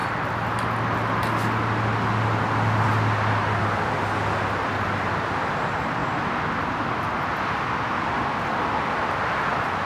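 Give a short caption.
Steady road traffic noise.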